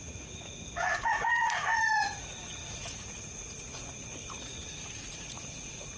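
A rooster crowing once, about a second in: one call of about a second and a half that holds its pitch and then falls at the end.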